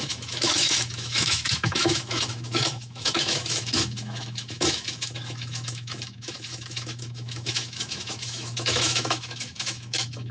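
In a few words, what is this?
bolts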